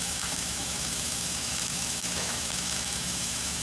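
Minced garlic sizzling in hot oil in a stainless steel pan as it starts to brown: a steady hiss with scattered small pops and a faint low hum underneath.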